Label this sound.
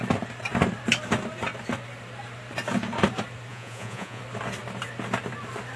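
goods handling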